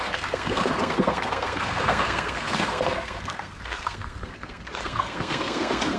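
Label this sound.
sea waves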